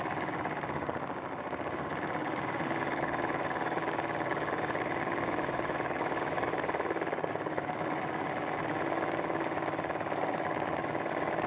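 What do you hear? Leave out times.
Sewing machine running fast and steadily.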